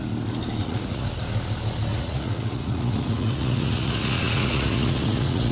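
Jeep Cherokee XJ's straight-six engine running steadily at idle through a newly fitted Banks Revolver header, shortly after its first start.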